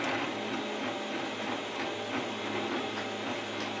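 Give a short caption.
Desktop FDM 3D printer printing: its stepper motors whir and buzz in shifting pitches as the print head moves.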